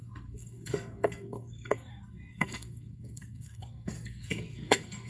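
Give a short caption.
Metal spoon and fork clinking and scraping against a ceramic plate while scooping rice: a string of irregular sharp clinks.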